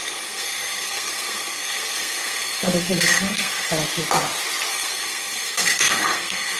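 Jackfruit slices deep-frying in hot oil in a metal wok, a faint steady sizzle, while a metal ladle stirs them. The ladle scrapes and clinks sharply against the pan about halfway through and again near the end.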